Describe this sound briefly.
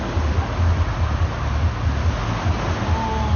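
Small waves breaking and washing on a sandy shore, a steady hiss of surf, with wind buffeting the microphone in an uneven low rumble.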